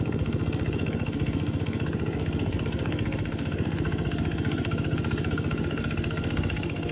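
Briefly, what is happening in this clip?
A small engine running steadily with a rapid, even pulse.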